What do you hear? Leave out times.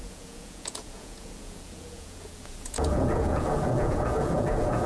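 A faint click over low hum.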